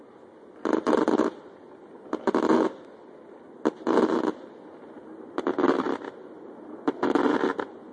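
Aerial fireworks shells bursting, five loud booms about a second and a half apart, each a short cluster of bangs lasting about half a second.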